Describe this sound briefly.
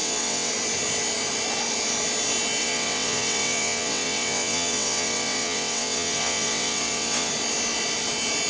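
VAX 4000-100A minicomputer running as it boots OpenVMS: a steady whir from its cooling fans and spinning disk, with several steady whining tones over it.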